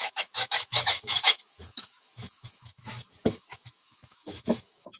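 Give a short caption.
Hand salt and pepper grinders twisted over the pan.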